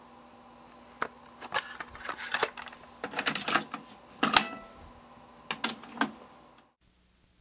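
A cassette being loaded into a TASCAM 202MKVII cassette deck: plastic clicks and clacks as the tape goes into the door well, the loudest about four and a half seconds in as the cassette door is pushed shut, then two clicks about a second later as Play is pressed and the logic-controlled transport engages.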